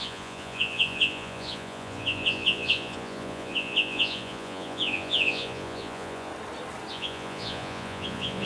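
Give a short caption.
Small songbirds chirping in short repeated series of quick notes, over a low steady background rumble.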